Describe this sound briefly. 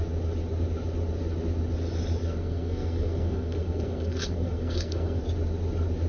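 A steady low hum, with a few faint cuts and scrapes of a rough-out carving knife on a small block of wood.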